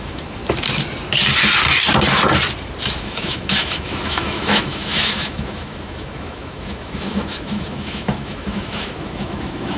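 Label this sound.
pencil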